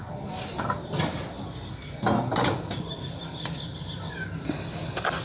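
A few light knocks and clicks of objects being handled, the loudest about two and a half seconds and five seconds in, over a faint low hum.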